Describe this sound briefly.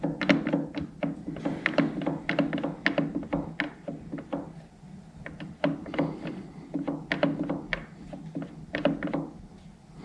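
Steel spur gears in a Smithy CB-1220 XL lathe's carriage gearbox, rocked back and forth by hand: rapid runs of light metal clicks and knocks, in spurts with short pauses, as the teeth take up excessive backlash.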